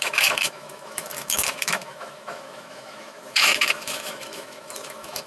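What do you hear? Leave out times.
Hands handling wires, circuit boards and a small mains transformer on a wooden tabletop: irregular clicks, taps and rustles coming in clusters, with short quiet gaps between.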